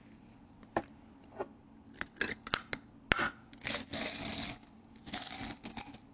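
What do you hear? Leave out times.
Coins clinking and jingling inside a zippered leather coin sap as it is handled: many quick irregular clicks, with a few longer rasps in between.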